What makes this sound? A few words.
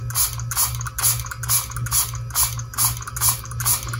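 spray bottle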